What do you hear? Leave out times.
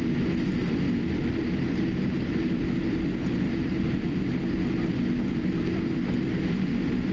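Steady cabin hum inside a Boeing 787-8 airliner taxiing, its jet engines running at low taxi power with a constant drone. Faint light ticks come through now and then.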